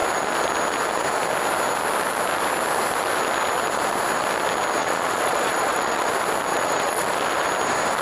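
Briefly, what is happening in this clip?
Steady rush of air and propeller noise from an FPV Raptor RC plane's electric pusher motor in level flight, picked up by its onboard camera, with two steady high-pitched whines.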